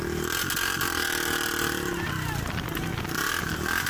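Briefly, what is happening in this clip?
Motorcycle engine running at road speed, its note rising and falling, with wind and road noise.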